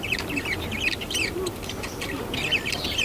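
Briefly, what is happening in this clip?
Small cage birds chirping in quick, continuous high chirps.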